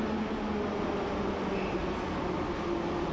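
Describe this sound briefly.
Metro train pulling into an underground station: a steady rumble with a motor whine that falls in pitch as it slows.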